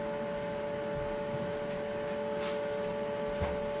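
Cloth towel rubbing over the chrome rails of a heated towel radiator as it is polished, over a steady background hum, with a light knock near the end.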